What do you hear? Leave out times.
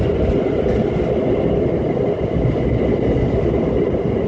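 London Overground Class 710 (Bombardier Aventra) electric multiple unit pulling out of the station past the listener, its traction motors giving a steady high whine over the rumble of the wheels.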